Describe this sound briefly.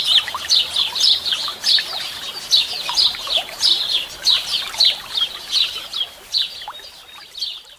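Many small birds chirping rapidly and continuously in a high-pitched chorus.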